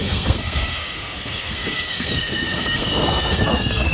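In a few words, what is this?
motor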